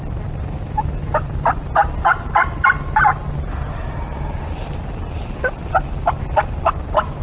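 Turkey yelping: two runs of short, evenly spaced yelps at about three a second. The first run grows louder and then fades, and the second starts about halfway through.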